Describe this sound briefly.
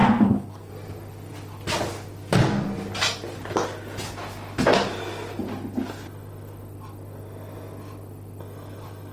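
A few sharp knocks and thuds as a hot glass pudding bowl is set down on a metal trivet and handled with oven gloves, over a low steady hum.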